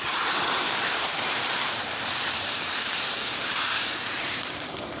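Water sizzling and steaming off a hot flat-top griddle in a steady hiss, while a towel wipes the wet plate to clean off debris.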